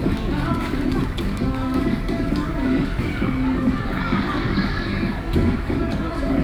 碧湖公園, Neihu District - The park at night
Many women are doing sports
Binaural recordings
19 March 2014, 20:20